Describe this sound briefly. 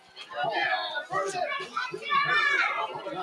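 Children's voices.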